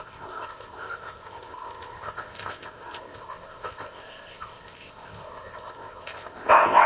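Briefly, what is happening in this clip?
Chickens clucking on and off.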